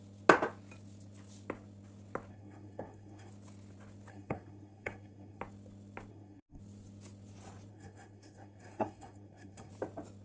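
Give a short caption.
Plastic spatula stirring a wet dough mixture in a glass bowl: soft squelching with scattered clicks and taps against the glass, and two sharp knocks.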